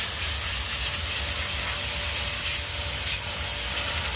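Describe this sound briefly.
Pressure-washer lance blasting a high-pressure water jet onto concrete paving stones, washing off moss and grime: a steady, loud hiss and spray over a constant low rumble.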